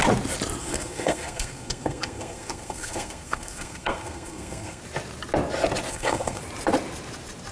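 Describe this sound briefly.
A ratchet with a 6 mm hex bit backing a bracket bolt out of the engine, heard as a few scattered metal clicks and knocks.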